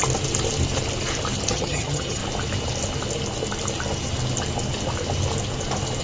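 Thick tamarind-and-coconut fish curry bubbling at a boil in a clay pot, with many small scattered bubble pops over a steady low hum.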